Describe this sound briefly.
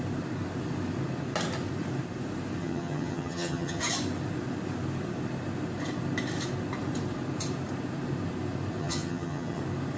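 A metal spatula scraping and clinking against a wok and a pot as cooked rice is scooped from one into the other. Scattered sharp clinks over a steady low hum.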